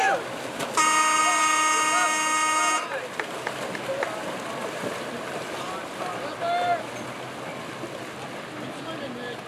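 A water polo game's electric horn sounds one steady, buzzing blast of about two seconds, starting about a second in. It is most likely the shot-clock horn marking an expired possession. Shouting voices and splashing water run around it.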